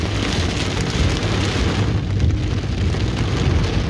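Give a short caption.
Torrential rain drumming on a car's roof and windshield, heard from inside the car: a dense, loud, unbroken hiss full of sharp pattering hits, over a low rumble.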